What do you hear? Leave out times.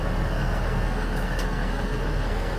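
Ikawa Line train and its ED90 electric locomotive running at a station: a steady machine hum with a held tone over a noisy rumble.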